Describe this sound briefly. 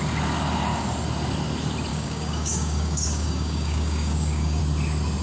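Outdoor ambience: a steady low hum under a thin, steady high insect drone.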